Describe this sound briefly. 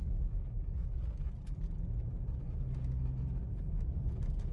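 Inside the cab of a 2021 Toyota Hilux on a dirt road: steady low road-and-tyre rumble with scattered light knocks and clicks from under the dashboard. The knocking is the recurring steering-column noise, felt as small knocks in the steering wheel, which the mechanic calls a chronic defect of the 2021 Hilux.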